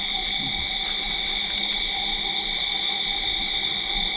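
Steady chorus of night insects in the forest: several high-pitched tones held unbroken at once.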